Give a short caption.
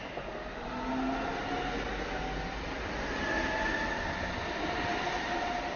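Hamburg S-Bahn electric multiple unit pulling away, its traction motors whining in several tones that shift in pitch over the running noise of the wheels on the rails.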